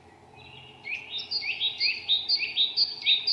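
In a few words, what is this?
animal calls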